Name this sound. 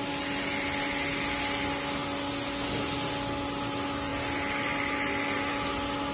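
injection moulding machine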